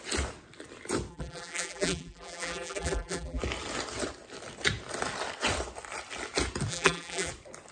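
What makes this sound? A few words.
slime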